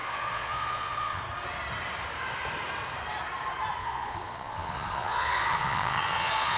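Indoor volleyball rally echoing around a gym: ball contacts and players' and spectators' voices. It gets louder from about five seconds in as the point is played out.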